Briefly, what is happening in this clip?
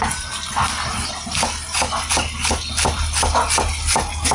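Large kitchen knife chopping a bunch of green onions on a round wooden chopping board.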